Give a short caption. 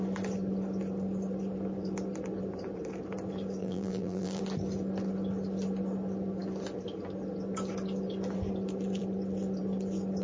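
Aquarium filter running with a steady hum and a trickle of water.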